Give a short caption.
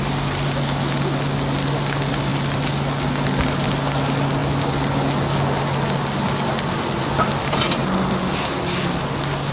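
Eggs, cheese and ham sizzling on a flat steel griddle.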